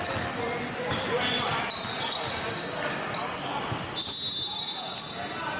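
A basketball dribbled on a hardwood gym floor, bounces echoing in a large hall, amid players' voices.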